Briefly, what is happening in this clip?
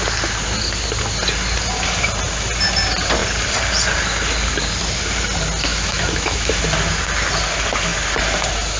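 Forest ambience: a steady high insect drone, with scattered sharp snaps and cracks.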